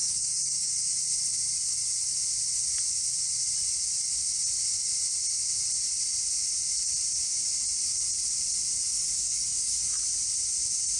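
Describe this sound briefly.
Steady, high-pitched insect chorus: a continuous buzzing hiss of crickets or cicadas in the waterside grass and trees.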